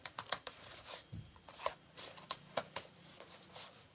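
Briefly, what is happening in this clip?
Scissors cutting through cardboard: an irregular string of crunching snips as the blades bite through the board.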